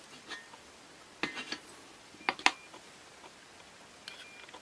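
Small metal parts clicking and clinking in the hand as a screw is threaded into a nut and set on a magnetic Phillips screwdriver: a few light clicks, then two sharp clicks about two and a half seconds in, the loudest, and a few faint ticks near the end.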